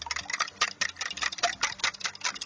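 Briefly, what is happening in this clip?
A fork beating eggs with milk in a clear plastic cup.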